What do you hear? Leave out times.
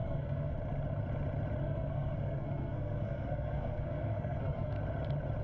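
Motorcycle engine running steadily while riding, heard from the bike itself.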